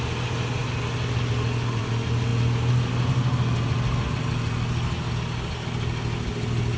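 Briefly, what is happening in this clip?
A 1966 Plymouth Valiant Signet's engine idling steadily, a low even hum.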